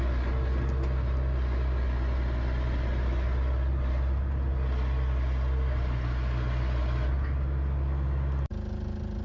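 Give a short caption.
Hitachi tracked excavator's diesel engine running steadily under load while it digs and moves topsoil.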